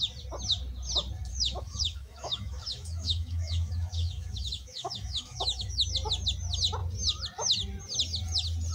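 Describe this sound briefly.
Young backyard chickens vocalizing.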